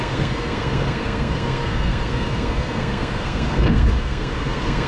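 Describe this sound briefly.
Glacier Express train running along the track: a steady rumble of wheels and carriage.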